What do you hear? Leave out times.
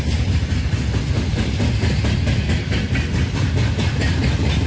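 Freight train of open-top gondola wagons rolling past close by: a loud, steady rumble of steel wheels on rail with continual wheel clatter.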